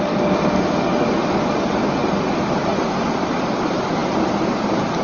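Steady rain falling, an even hiss, with a faint steady tone underneath.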